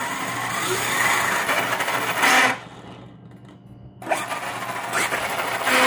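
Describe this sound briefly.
Brushless electric motor of a 1/5-scale RC car on a 12S Castle Cobra 5 HV ESC, revved up and down in several bursts with the car up on a stand, its whine rising and falling.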